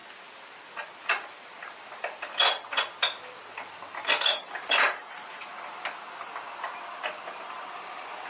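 Irregular clicks and light knocks of hands working the plastic covers and rubber seal at the back of a car's engine bay, loudest in a cluster from about two to five seconds in, then fainter scattered ticks.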